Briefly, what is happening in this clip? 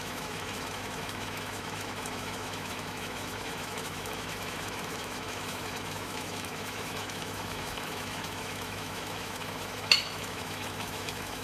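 Diced vegetables in sauce sizzling and simmering in a frying pan over a steady low hum, with an occasional sharp clack of a utensil against the pan.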